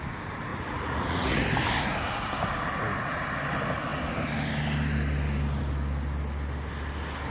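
Road traffic going by on the highway: a rushing tyre and engine noise that builds about half a second in, with a low steady engine hum from a heavier vehicle in the second half.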